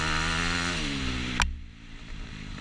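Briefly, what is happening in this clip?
Dirt bike engine running as it is ridden around a dirt track, heard from a helmet camera, the revs rising and falling with the throttle.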